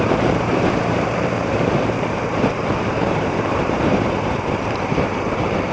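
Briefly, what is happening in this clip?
A 30-year-old BMW motorcycle's engine running steadily at cruising speed, with the rush of wind and road noise over it.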